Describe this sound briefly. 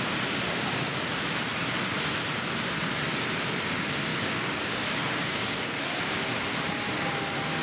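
Learjet 31A's Garrett TFE731 turbofan engine running on the ground.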